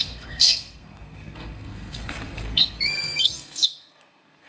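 Baby macaque squealing shrilly while a shirt is pulled onto it: two short squeals at the start, then a run of several high squeals about three seconds in.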